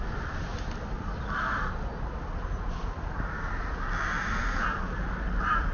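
Crows cawing repeatedly, harsh calls coming every second or so, one longer call about four seconds in, over a low steady rumble.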